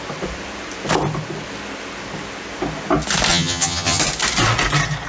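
Old plywood subfloor being pried up with pry bars: a sharp knock about half a second in, then a rapid run of cracks and creaks as the sheet splits and tears loose.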